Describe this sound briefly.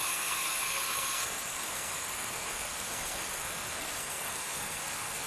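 Homemade bandsaw mill running, its band blade turning on car-tyre wheels and sawing lengthwise through a wooden slab.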